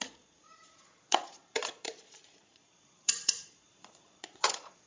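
Metal spoon knocking and scraping against a steel cooking pot and a bowl as shredded chicken is tipped into the soup: a handful of sharp clinks and knocks in small clusters about a second apart.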